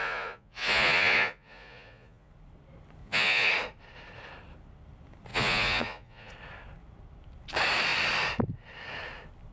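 A man's forceful breathing through the mouth while doing bench press reps: five loud, sharp exhales, one about every two seconds as he pushes the bar up, with fainter inhales between them.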